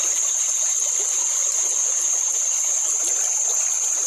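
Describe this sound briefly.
Shallow stream running over stones: a steady rush of water, with a steady high-pitched whine running unbroken over it.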